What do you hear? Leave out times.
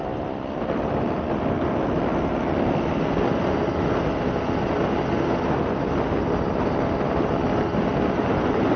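Motorcycle riding at speed: the engine runs steadily under heavy wind rush, growing slowly louder.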